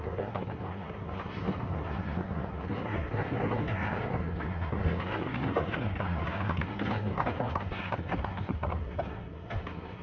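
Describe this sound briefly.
Steady heavy rumbling noise.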